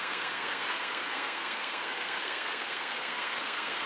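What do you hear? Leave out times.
Hot-spring stream of a waterfall rushing and splashing down smooth rock slabs: a steady, even rush of water.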